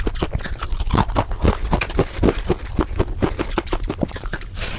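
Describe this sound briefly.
Fluffy freezer frost being bitten and chewed close to a lapel microphone: a quick, irregular run of crunches and squeaky crackles.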